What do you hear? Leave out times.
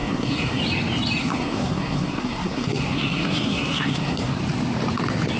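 Puppies lapping water from bowls.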